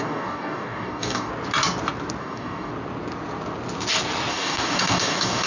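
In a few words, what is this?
strainer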